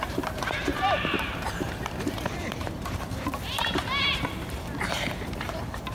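High-pitched children's voices calling out across a field hockey pitch, in several short bursts, mixed with scattered sharp taps of hockey sticks striking the ball on artificial turf.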